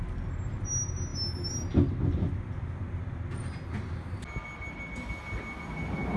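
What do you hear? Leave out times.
Inside a London Underground 1995 Stock train braking into a terminus: the motor whine falls steadily in pitch under a loud low running hum as the train slows.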